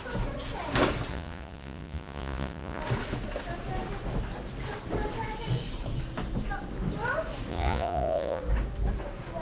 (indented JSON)
{
  "title": "Red Lane Cottage, Oxford Rd, Reading, UK - Harvest at St Leonards",
  "date": "2017-09-17 14:00:00",
  "description": "Sitting with other parents and their young children in the rear gallery of St Leonards Church for harvest festival celebrations with pupils from the local primary school. (Binaural Luhd PM-01s on Tascam DR-05)",
  "latitude": "51.53",
  "longitude": "-1.07",
  "altitude": "163",
  "timezone": "Europe/London"
}